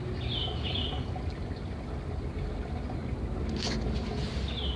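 GMC FC06-50 mini ceiling fan running quietly, a low steady hum and air rush. A bird chirps twice, a quick double note about half a second in and again near the end, and there is one sharp click about three and a half seconds in.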